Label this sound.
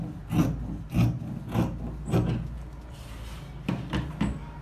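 scissors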